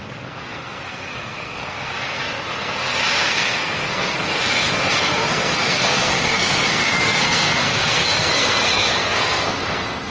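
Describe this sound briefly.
Boeing 767-300ER's twin turbofan engines at takeoff thrust during the takeoff roll.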